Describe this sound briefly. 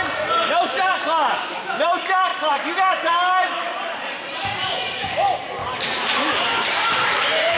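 Basketball dribbling and bouncing on a hardwood gym floor during play, with players' shoes squeaking and voices calling out, all echoing in a large gym.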